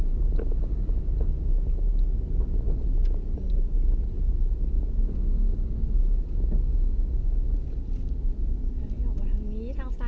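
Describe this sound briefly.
Steady low rumble of a car's engine and tyres heard from inside the cabin as it moves slowly.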